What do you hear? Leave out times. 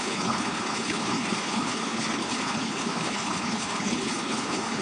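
Seafood in red curry-paste sauce sizzling and bubbling in a pan on the hob, a steady hiss.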